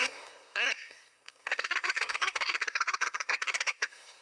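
Duck quacking: two loud single quacks, then a fast run of short quacks, about ten a second, for a little over two seconds.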